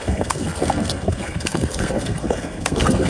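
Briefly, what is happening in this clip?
Kayak paddle blades splashing into the water stroke after stroke as a sea kayak is driven along at speed, with water washing past the hull. Wind rumbles on the microphone throughout.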